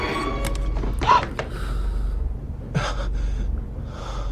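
A person gasping sharply about a second in, followed by fainter breaths.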